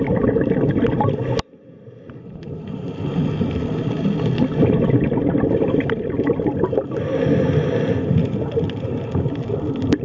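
Underwater recording on a reef dive: a low, dense rush of water with gurgling and small clicks. It drops out abruptly about a second in, swells back, and cuts off suddenly shortly before the end.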